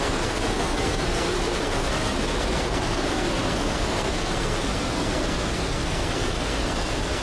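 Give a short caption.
Steady rush of water from the creek and falls in a rock gorge, a constant even roar with no breaks.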